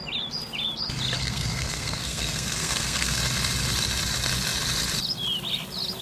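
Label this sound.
frying food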